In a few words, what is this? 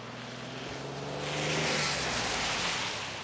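car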